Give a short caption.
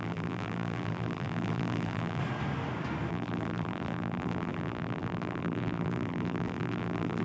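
Steady street traffic noise.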